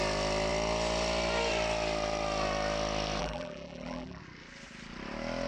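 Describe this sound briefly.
Small scooter engine revved hard in three long bursts, its pitch rising and falling, labouring to push the scooter through a muddy bog.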